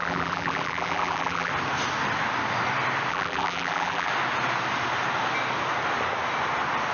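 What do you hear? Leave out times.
Metra commuter train passing: a diesel locomotive and bilevel passenger cars rolling by, a steady low hum and wheel noise, mixed with steady road traffic noise.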